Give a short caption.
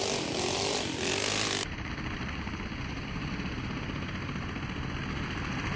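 Mini bike engines running and revving as racing bikes ride past close by, over a continuous drone of other bikes' engines.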